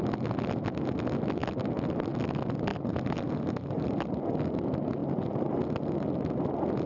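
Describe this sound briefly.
Longboard wheels rolling over asphalt, a steady rumble picked up close by a camera on the board's deck, with a few sharp clicks along the way.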